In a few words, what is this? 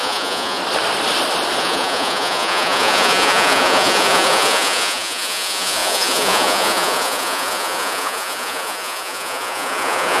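ocean waves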